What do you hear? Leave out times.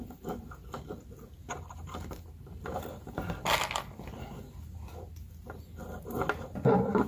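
Handling noise of stripped wires and small plastic connectors of a car-stereo wiring harness being twisted and sorted by hand.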